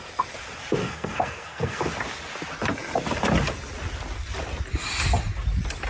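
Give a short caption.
Scattered light knocks and clicks of gear and movement inside a small aluminium fishing boat.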